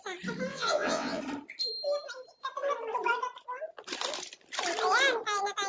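Indistinct voices talking in a room, a child's voice possibly among them, with brief noisy bursts between the words.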